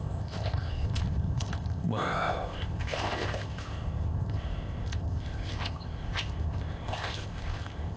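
Boots squelching through wet mud, with a man's heavy breathing and a few sharp clicks and snaps.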